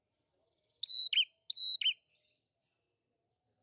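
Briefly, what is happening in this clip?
A red-headed prenjak, a small caged songbird, calling over and over in a loud, clear voice. Each call is a short, sharp chirp that slides downward.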